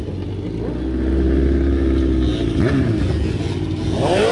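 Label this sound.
motorcycle engine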